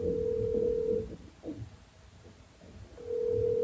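Ringback tone of an outgoing phone call heard through the phone's speaker: a steady tone lasting about a second, then about two seconds of silence, then the tone again. The call is ringing and has not yet been answered.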